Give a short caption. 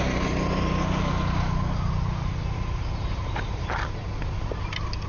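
A motor vehicle passes.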